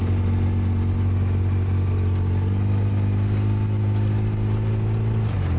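Off-road vehicle engine running steadily at a constant speed. Its note dips and shifts near the end.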